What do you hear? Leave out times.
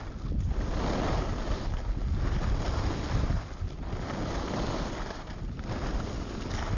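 Wind rushing over a GoPro's microphone during a downhill ski run, mixed with skis scraping over groomed snow.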